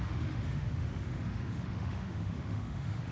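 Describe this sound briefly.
Street traffic: a motor scooter and cars driving past close by, with a steady engine and tyre noise.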